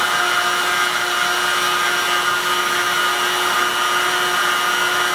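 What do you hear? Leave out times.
Handheld heat gun blowing steadily, an even rush of air with a constant whine, as it heats a plastic intake mesh to soften it.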